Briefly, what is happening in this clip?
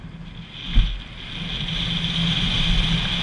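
Riding noise from a mountain bike descending a dirt jump trail: wind on the camera's microphone and tyres on hard-packed dirt.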